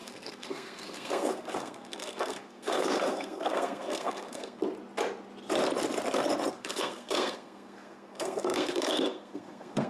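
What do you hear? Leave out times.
A plastic bag of fish fillets rustling against ice as it is packed into a small plastic cooler, in three noisy stretches.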